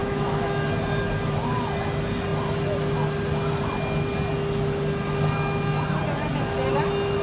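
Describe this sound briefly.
Laser cutting machine running as it cuts fabric, a steady hum at an unchanging pitch, with faint voices in the background.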